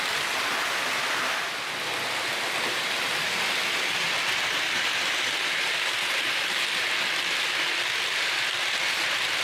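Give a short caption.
Märklin HO model trains rolling past on three-rail track, giving a steady rushing rattle of wheels on rails.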